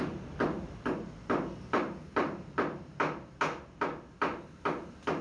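Steady, evenly paced hammer blows, about two a second, each a sharp strike with a short ringing tail.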